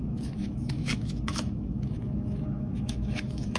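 Paper trading cards being flipped through by hand, each card sliding off the front of the stack with a short, sharp swish, about seven times at uneven intervals, over a low steady background hum.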